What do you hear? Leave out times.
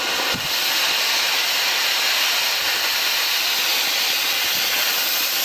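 Oxy-fuel cutting torch hissing steadily as its jet burns through rusted-solid bolts on a steel mower pan.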